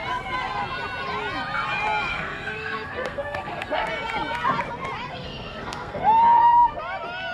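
Spectators and players shouting and calling out at a field hockey game: many high voices overlapping, with one loud, drawn-out shout near the end.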